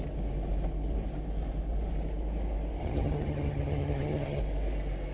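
A vehicle engine running steadily with a low rumble while driving along a rough dirt road, heard from on board.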